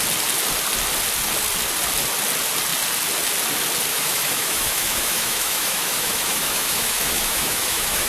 Nowe Warpno, Polska - sound of fountain